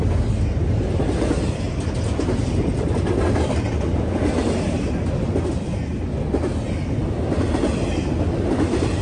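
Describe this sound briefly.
A CSX double-stack intermodal freight train passing close by.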